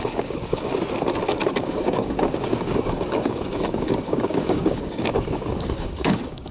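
Plastic fishing sled dragged over crusty snow on ice: a steady crunching scrape, with the puller's footsteps crunching in the snow. A few separate knocks near the end.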